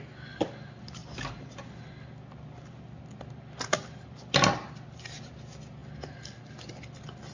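Paper and cardboard packaging rustling and crinkling as items are unwrapped and handled by hand, with two louder, sharper rustles about three and a half to four and a half seconds in.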